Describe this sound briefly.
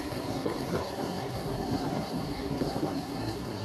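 Navy helicopter's engine and rotor noise heard from inside the cabin: a loud, steady drone with a few steady whining tones over it.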